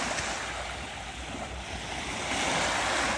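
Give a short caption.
Small waves breaking and washing up on a sandy shore, the surf swelling louder and falling back several times.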